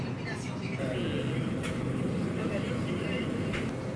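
Shop ambience inside a deli: a steady low hum and rumble under indistinct background voices, with two light clicks, about two seconds in and near the end.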